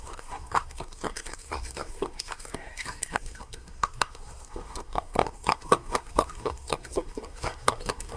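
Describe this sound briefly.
Close-miked biting and chewing of crunchy, crumbly food: a dense, irregular run of crisp crunches and wet mouth clicks, over a steady low rumble.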